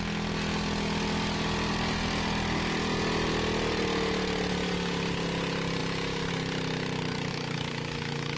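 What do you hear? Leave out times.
Garden pulling tractor's engine running flat out under load, a loud raspy high-revving drone.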